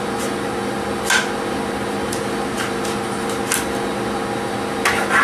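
A steady low hum with a few scattered light clicks or taps. The sharpest comes about one and a half seconds in, another near four seconds, and a run of small clicks starts near the end.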